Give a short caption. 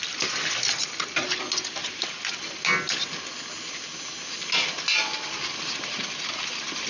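Pieces of bamboo rat meat sizzling over high heat in a pot while a utensil stirs them, scraping and clinking against the pot.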